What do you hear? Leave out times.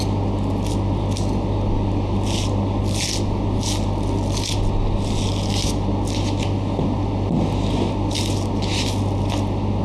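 A long knife slicing the fat cap away from a whole wagyu beef sirloin, the fat being lifted and peeled back by hand: irregular short slicing and peeling strokes, over a steady low hum.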